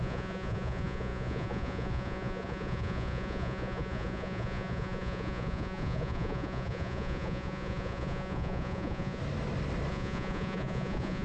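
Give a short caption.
Adventure motorcycle running at a steady cruising speed, its engine drone holding a low, even pitch under loud rushing wind and road noise.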